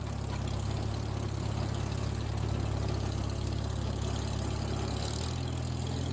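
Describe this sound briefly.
1947 Farmall H tractor's four-cylinder engine running steadily under load as the tractor crawls through deep mud carrying a round hay bale on its front loader. The engine note shifts several times.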